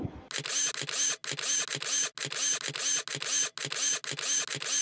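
Camera shutter clicks repeating at about two a second, then cutting off suddenly.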